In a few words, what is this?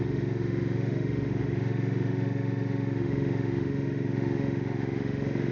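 tractor engine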